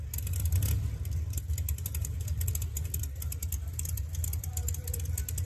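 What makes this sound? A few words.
car engine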